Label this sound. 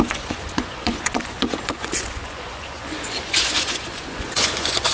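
wood chopping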